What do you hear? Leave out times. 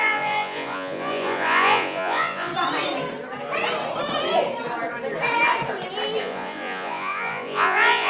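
A room full of toddlers and adults talking and calling out at once, overlapping and unintelligible, in a large hall.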